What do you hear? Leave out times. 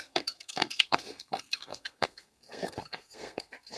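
Close-miked chewing and crunching of mouthfuls of food.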